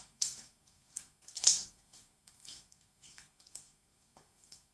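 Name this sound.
slime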